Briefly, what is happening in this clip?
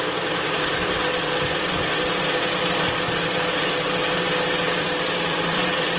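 Melco multi-needle embroidery machine running steadily, stitching without pause.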